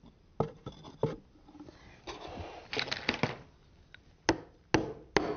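Hammer tapping small nails into the wooden feet of a wooden basket: a few light taps and some rubbing of wood early on, then four sharper strikes in quick succession near the end.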